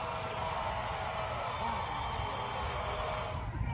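Football stadium crowd: many voices talking and shouting at once in a steady din. The noise dips briefly just before the end.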